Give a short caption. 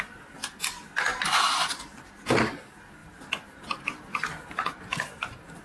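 Small parts of a replacement window handle clicking and knocking as they are fitted together by hand. Irregular light clicks run throughout.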